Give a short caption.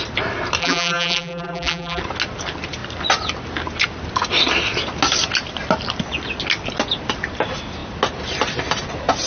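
Steel spoons clinking and scraping against stainless-steel plates and bowls as people eat rice and curry: many sharp, irregular clinks, with a few short noisy bursts between them.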